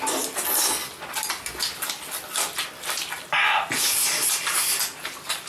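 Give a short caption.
Close-up eating sounds: chopsticks clicking against a ceramic bowl, with slurping and chewing of braised pork belly and dried green beans.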